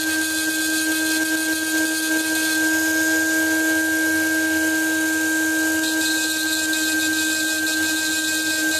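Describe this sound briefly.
Small electric rotary handpiece with a burr, running at high speed with a steady high-pitched whine while it stipples away the background on a stainless steel pistol barrel.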